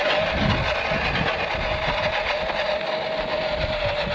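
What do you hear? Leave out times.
Electric 1/10-scale RC crawler's motor and gearbox whining at a steady pitch as it drives along the trail.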